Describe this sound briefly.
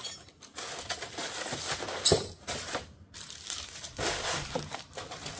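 Clear plastic packaging bags crinkling and rustling, with light knocks from sander parts handled against a polystyrene packing tray.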